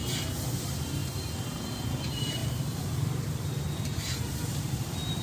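Steady low rumble of street traffic, with a couple of short metallic scrapes of a spatula on a flat iron griddle as chowmein noodles are tossed.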